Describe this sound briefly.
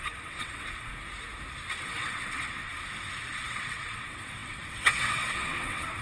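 Ice hockey play: skate blades scraping and carving on the ice, with a few sharp clacks of stick and puck.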